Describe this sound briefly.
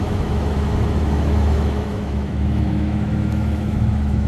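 Pickup truck engine running steadily.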